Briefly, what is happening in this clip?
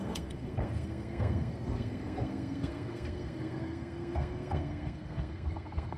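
Enoden electric commuter train running at a station platform. A few sharp knocks from the wheels are heard, and the electric motor's whine slowly rises in pitch as the train picks up speed.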